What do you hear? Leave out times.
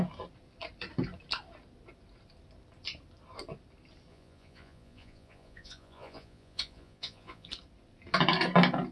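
Close-up eating sounds: chewing and mouth clicks, with chopsticks tapping and clicking against plastic food containers.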